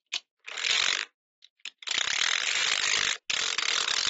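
Magnetic balls clicking and clattering as strands of them are snapped onto a magnet-ball wall: two single clicks, a short rattle about a second in, then a long rattling run of clicks from about halfway, with a brief break near the end.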